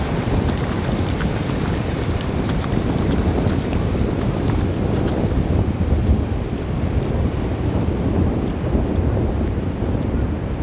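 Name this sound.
wind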